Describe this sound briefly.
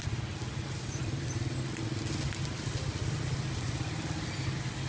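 A small engine running steadily at idle, a low, even hum, with a few sharp clicks scattered through it.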